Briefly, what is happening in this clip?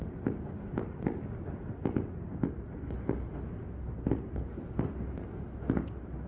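Fireworks display.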